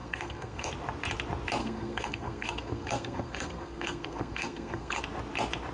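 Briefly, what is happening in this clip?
Mini Archimedes push drill worked by hand, its collar sliding up and down the spiral shaft to spin the bit into wood.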